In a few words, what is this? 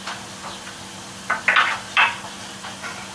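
metal gauge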